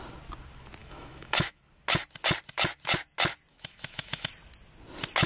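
Airsoft guns firing single shots as sharp snaps. About one and a half seconds in come six loud close shots at roughly three a second, then a string of fainter, more distant shots, then two more loud shots near the end.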